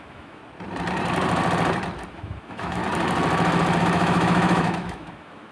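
Sewing machine stitching machine embroidery on a handkerchief in two runs. It starts about half a second in, pauses briefly, runs again for a little over two seconds, and stops about four and a half seconds in.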